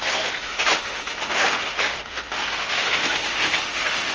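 White tissue paper rustling and crinkling in several uneven bursts as the wrapping is peeled open and folded back.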